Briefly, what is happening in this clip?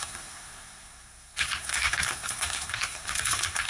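Typing on a Leopold FC750R mechanical keyboard with clicky Cherry MX Blue switches whose springs are lubricated.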